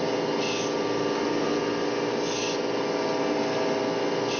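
Surface grinder running under coolant, its wheel grinding a small metal part: a short hissing scrape about every two seconds, three times, as the table carries the work back and forth under the wheel. A steady motor hum runs beneath.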